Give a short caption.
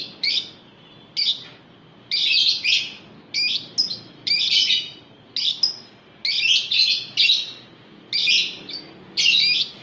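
A caged flock of Fischer's lovebirds calling.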